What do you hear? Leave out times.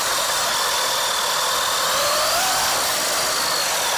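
WLToys 144001 RC buggy's electric motor and gears whining, the pitch rising and falling with the throttle, over a steady rush of tyre noise on asphalt.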